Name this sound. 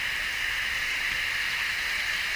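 hiss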